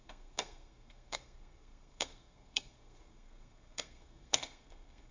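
Thick cardboard game tiles set down one at a time on a tabletop, each giving a sharp click: about seven clicks at an uneven pace, with a few fainter taps between.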